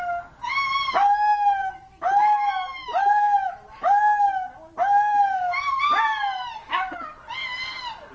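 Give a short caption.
A silky terrier howling.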